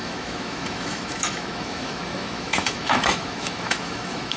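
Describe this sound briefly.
Scattered small metallic clicks and taps as a hand wire stripper is picked up and handled: a few single clicks.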